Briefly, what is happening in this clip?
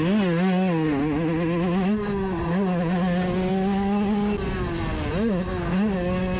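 Yamaha YZ125 two-stroke dirt bike engine running hard under a rider, its pitch climbing and falling with throttle and gear changes.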